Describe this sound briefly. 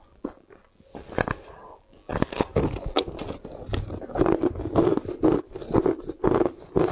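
A person biting and chewing a moulded block of ice close to the microphone: rapid sharp cracks and crunches.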